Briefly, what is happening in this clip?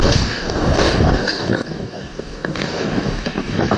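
Wind rumbling on the microphone over the stream.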